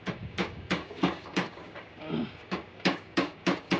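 Sharp metal clicks from hand work on a Pegasus W500 industrial piping sewing machine, about ten in a row at roughly three a second, with a short break about two seconds in.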